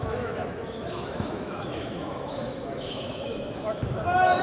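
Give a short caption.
Basketball scrimmage in a large gym: a ball bouncing on the hardwood court amid indistinct players' voices echoing in the hall.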